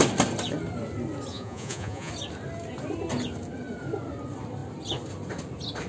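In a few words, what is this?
pigeon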